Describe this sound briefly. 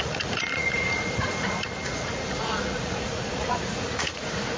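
Outdoor sideline ambience at a football field: wind on the microphone and distant, indistinct voices.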